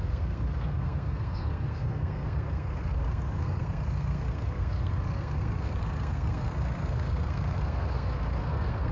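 Wind buffeting the microphone in an uneven low rumble, with a few faint high chirps now and then.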